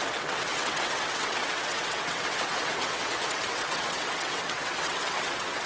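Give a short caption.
Steady heavy rain: a dense, even hiss with no separate drops standing out.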